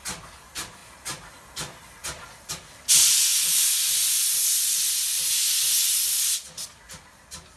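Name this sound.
steam locomotive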